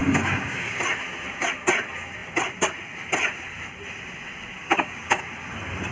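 Metal spoon knocking and scraping against a steel frying pan while stirring cauliflower florets in curry gravy: about a dozen sharp, irregular clinks over a steady low hiss.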